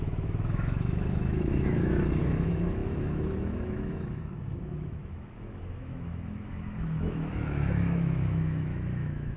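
Motorbike traffic going by on the street, the engine sound swelling twice, about one and a half to two and a half seconds in and again near the end.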